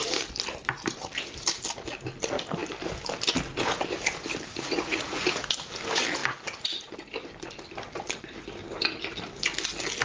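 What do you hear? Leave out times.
Wet eating sounds of two people chewing chicken and fufu with okra soup eaten by hand: a constant irregular run of smacks, squelches and sucking clicks.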